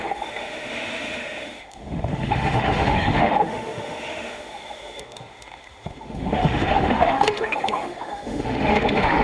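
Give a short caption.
Scuba diver's regulator breathing underwater.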